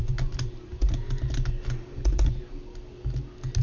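Typing on a computer keyboard: a run of irregular key clicks with dull thumps.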